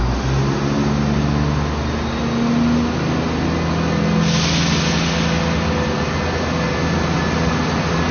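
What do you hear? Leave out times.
CrossCountry Class 170 Turbostar diesel multiple unit running into the platform and braking to a stand, its underfloor diesel engines giving a steady low hum.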